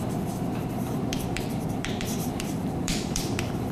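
Chalk writing on a chalkboard: faint, irregular taps and scratches of the chalk as letters are written, with a sharper tap about three seconds in.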